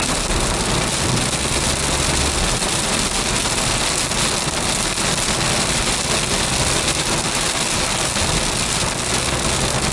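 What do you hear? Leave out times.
Rain falling on a car's windscreen and body, mixed with steady tyre and road noise from the car driving on a wet highway, heard from inside the cabin. An even hiss over a low rumble that swells and fades.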